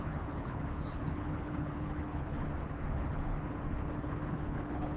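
Steady outdoor background rumble with a constant low hum, likely from machinery, traffic or aircraft.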